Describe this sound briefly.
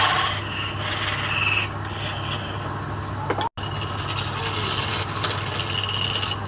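Hand chisel scraping a spinning block of palm wood on a lathe: a rasping hiss that swells and fades with each pass of the tool, over the steady hum of the lathe running.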